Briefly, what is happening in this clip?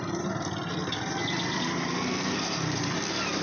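A motorcycle engine running steadily while riding along a road, with road noise.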